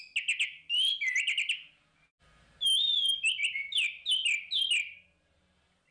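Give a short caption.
Orange-headed thrush singing.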